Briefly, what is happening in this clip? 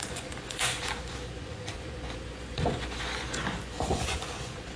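Paper pages being leafed through by hand: faint rustling and sliding of paper.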